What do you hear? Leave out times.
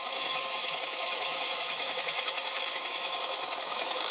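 Toy helicopter's small motor and plastic gears whirring steadily with a fast rattle as its rotor spins.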